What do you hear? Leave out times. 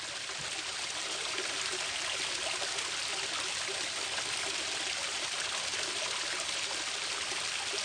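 Shallow creek water flowing and babbling over rocks in a steady rush.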